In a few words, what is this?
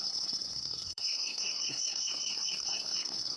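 becard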